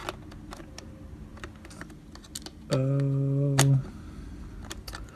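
Light, irregular metal clicks and taps of a Nikkor 50 mm f/1.4 lens being worked against the bayonet mount of a Nikon Nikomat FTN camera body. The lens is not lining up with the mount because it is not set all the way.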